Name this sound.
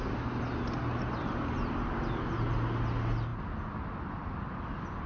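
motor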